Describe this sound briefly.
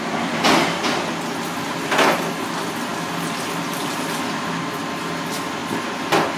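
A knife blade clicking and scraping against the ribbed shells of red clams as they are pried open and shucked, in irregular sharp clicks. Tap water runs steadily into a stainless steel sink underneath.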